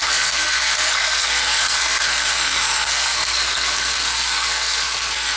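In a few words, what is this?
frying steak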